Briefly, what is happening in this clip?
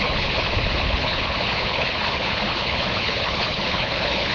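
Steady rushing and splashing of water falling into a garden pond.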